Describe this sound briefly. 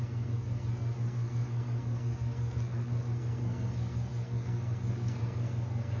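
A steady low mechanical hum with an even pitch and overtones, unchanging throughout, like a kitchen appliance motor running.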